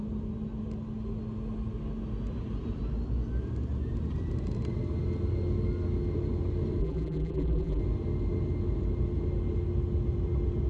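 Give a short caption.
Boeing 717-200's rear-mounted Rolls-Royce BR715 turbofans heard from the cabin, spooling up for takeoff.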